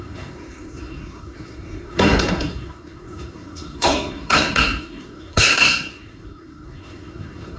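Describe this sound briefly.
Metal spoon scraping and knocking against a stainless steel strainer and pot in about a dozen separate short clatters, as drained parboiled rice is spooned into the pot.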